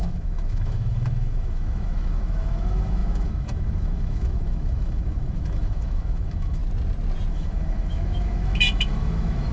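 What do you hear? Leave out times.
Inside the cabin of a Suzuki Mehran, a small three-cylinder hatchback, driving slowly in traffic: a steady low rumble of engine and road noise, with engine notes rising and falling.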